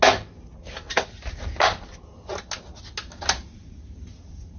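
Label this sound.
projector case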